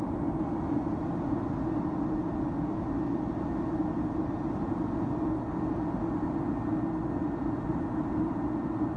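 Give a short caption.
Boeing 767-300ER in flight, heard from inside the cabin: a steady drone of the jet engines and the rushing air, with a faint steady whine above it.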